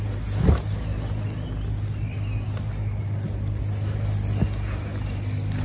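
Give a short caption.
Rustling and scuffing of a person working bent over in a narrow dirt hole, over a steady low hum.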